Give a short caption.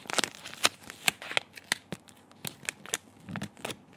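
Stickers being peeled off their glossy backing sheet, the sheet crinkling as it is handled: a run of short sharp rips and crackles.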